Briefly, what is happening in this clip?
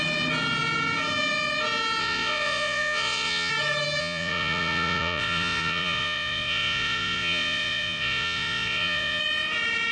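German fire engines' two-tone sirens (Martinshorn) sounding their alternating high-low notes, more than one horn out of step with the others.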